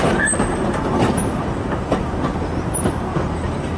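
Goods wagons rolling along the rails behind a diesel shunter, wheels clicking over the rail joints with a few brief high wheel squeals, slowly growing fainter.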